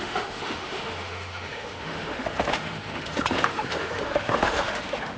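Water poured from a plastic paint bucket into another bucket, splashing and sloshing. It starts suddenly and keeps going with many small splashes.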